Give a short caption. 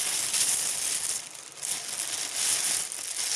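Kitchen tap running while vegetables are washed under it.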